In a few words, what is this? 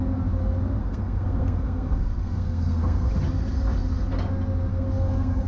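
excavator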